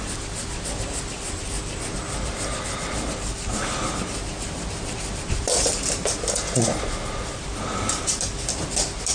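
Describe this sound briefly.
Fingers scratching a chihuahua's fur around its head and ears close to the microphone: faint, rapid scratchy clicks.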